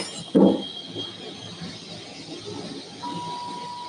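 Two sharp knocks near the start, then about three seconds in an electrosurgical unit's steady single-pitch activation tone, which sounds while the electrocautery pencil is energised.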